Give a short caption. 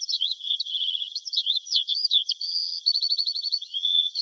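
Birdsong.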